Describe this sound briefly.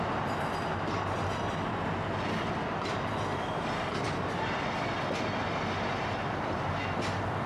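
Bogie hopper wagons of a freight train rolling slowly past: a steady rumble of wheels on the rails, broken by irregular clanks and clicks, with a few short squeals from the wheels.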